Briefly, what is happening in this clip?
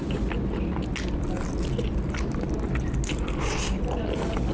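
Close-miked chewing and biting of a person eating a curry-and-rice meal.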